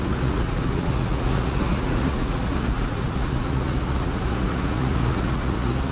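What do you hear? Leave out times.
Motorcycle engine running steadily at highway cruising speed, with wind and road noise mixed over it.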